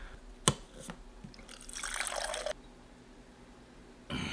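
A sharp click, then water pouring into a cup for about a second. A short breathy sound comes near the end.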